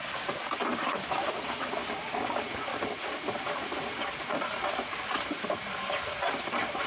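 A bare hand stirring and working liquid puto batter in a large basin, with irregular soft wet strokes.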